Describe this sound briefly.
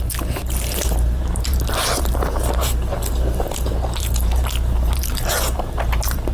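Close-miked eating: a person chewing and biting into chicken and rice.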